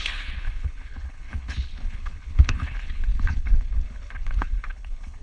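Airsoft gunfire in an indoor arena: a sharp shot with a hissing, echoing tail right at the start, followed by scattered light clicks and taps over a low rumble of movement, with faint voices near the end.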